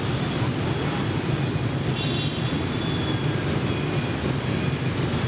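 Dense motorbike and scooter traffic: many small engines running past at once in a steady, unbroken drone.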